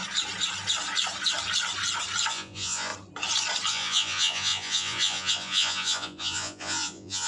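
A metal spoon stirring a thick mayonnaise-based sauce in a bowl: quick repeated wet scraping strokes against the bowl's sides, with a short pause about two and a half seconds in.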